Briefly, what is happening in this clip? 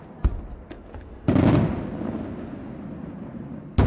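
Aerial firework shells bursting.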